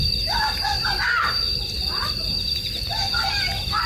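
Crickets chirping steadily in a continuous high-pitched pulsing chorus, with faint voices now and then.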